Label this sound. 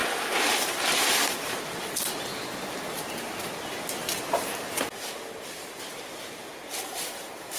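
plastic bag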